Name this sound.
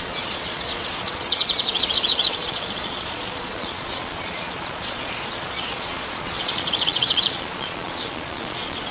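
bird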